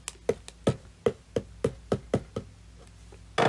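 Light fingertip taps on a smartphone screen, about ten of them at roughly three a second, then a single short, louder sound near the end.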